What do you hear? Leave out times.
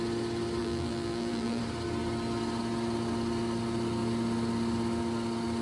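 Hydraulic power unit of a scrap metal press baler running: the electric motor and hydraulic pump give a steady hum with a few held tones.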